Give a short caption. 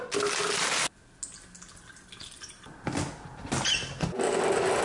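Kitchen prep: a run of knocks, clicks and rustles as things are handled and set down on the counter.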